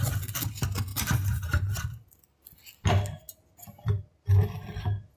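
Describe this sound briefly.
Crisp-crusted taiyaki being handled with bamboo tongs and chopsticks in a non-stick taiyaki mold: irregular scraping and crackling of the crunchy crust against the mold, with light clicks of wood on the pan.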